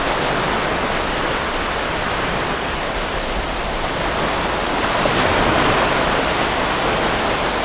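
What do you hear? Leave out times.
Sea waves breaking and washing over a stony shore.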